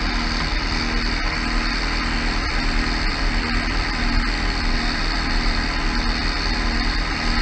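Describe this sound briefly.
Tractor and orchard sprayer running steadily while applying the first oil spray to apple trees: a constant engine drone under the loud rushing hiss of the sprayer's fan and mist.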